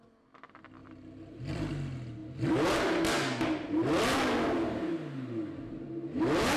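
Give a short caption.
Audi R8 V10 Plus's 5.2-litre V10 revved hard through its exhaust with the car stationary.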